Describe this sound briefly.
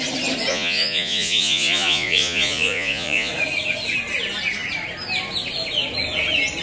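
Many caged green leafbirds (cucak hijau) singing at once: a dense, unbroken stream of fast, high chirps and trills.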